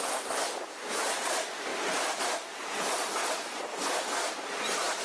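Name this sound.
freight train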